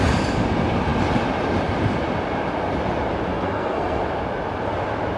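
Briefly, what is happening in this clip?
Passenger train of coaches rolling past over a level crossing.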